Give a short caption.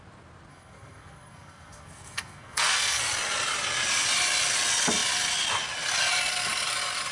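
Scattered knocks and clicks from handling the tools.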